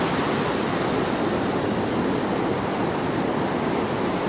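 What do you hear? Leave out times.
Ocean surf breaking and washing up a sand beach.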